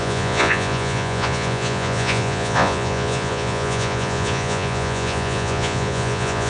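Sauce simmering gently in a skillet over low heat, over a steady low hum, with two light clicks about a half and two and a half seconds in.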